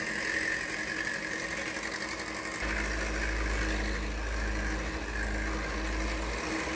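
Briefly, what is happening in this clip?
Electric hand mixer running steadily, its beaters whipping cold whipping cream in a glass bowl.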